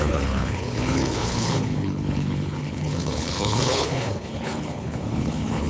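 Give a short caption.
Several demolition derby cars' engines revving up and down at once, pitches rising and falling as the drivers accelerate and reverse.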